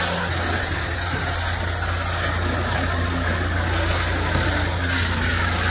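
A steady, low mechanical hum of a running machine, with an even hiss over it.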